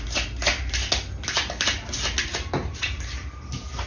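Tarot cards being shuffled by hand: a quick, even run of papery taps, about five a second, that stops about three seconds in.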